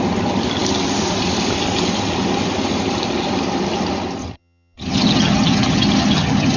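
Battered banana pieces sizzling as they fry in oil and butter in a wok. The sound cuts out for a moment about four and a half seconds in, then comes back a little louder with small crackling pops.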